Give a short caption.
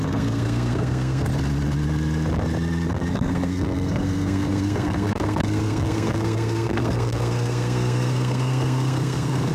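Street motorcycle engine running under way.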